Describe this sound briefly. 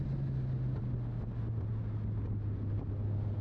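Turbocharged four-cylinder engine of an MEV Exocet track car pulling hard, heard from its open cockpit over wind rush.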